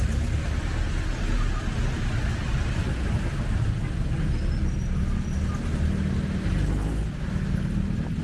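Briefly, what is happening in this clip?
Jeepney's diesel engine running under way, a steady low rumble with road and traffic noise heard from inside the open passenger cabin.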